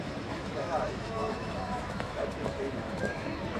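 People talking indistinctly over steady outdoor background noise.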